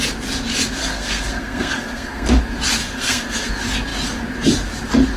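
Hands rolling bread dough on a floured countertop: soft, repeated rubbing swishes, about three a second, with a few short knocks of hands on the counter about halfway through and near the end.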